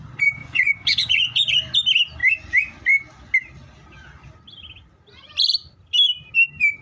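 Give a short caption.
Caged male green leafbird (cucak ijo) singing hard in repeated bursts: rapid chattering trills and quick falling whistled phrases, with short pauses between them and a couple of harsh hissing notes.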